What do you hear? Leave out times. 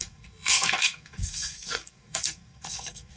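Handheld corner rounder punch snapping shut through card stock.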